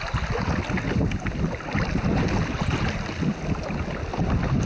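Gusty wind buffeting the microphone of a kayak-mounted camera on open water, giving an uneven low rumble.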